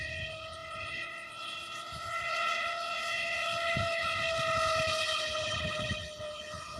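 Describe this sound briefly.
Brushless electric motor and propeller of a WildHawk foam RC airplane whining at a high, steady pitch in flight.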